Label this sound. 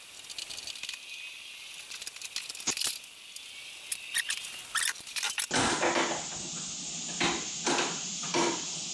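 hand tools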